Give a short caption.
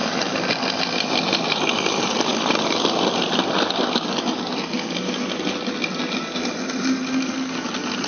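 Battery-powered toy train running around a plastic oval track: its small electric motor buzzes steadily, with a rapid, continuous rattle of the wheels on the track.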